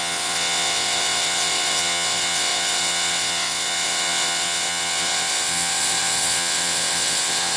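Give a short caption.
Bosch GSB 18-2 RE drill motor whining steadily at low speed as a cobalt HSS-Co bit drills out a hardened M5 screw of 30KhGSA steel. The slow speed is to keep the steel from burning and work-hardening, and it is cutting without dulling the bit.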